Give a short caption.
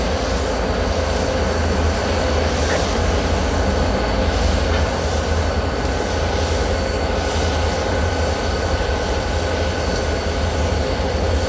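CSX GE ES44AH diesel locomotives running light through the yard, their V12 diesel engines giving a steady low drone with a thin steady whine over it.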